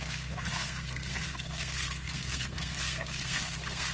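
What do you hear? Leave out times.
Hands sloshing and scooping in shallow muddy water, with repeated small splashes and trickles throughout, over a steady low hum.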